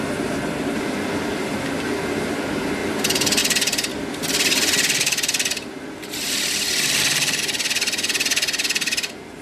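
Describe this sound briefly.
Wood lathe spinning a segmented bowl blank of glued-up mixed hardwood rings, with a turning tool cutting its outside.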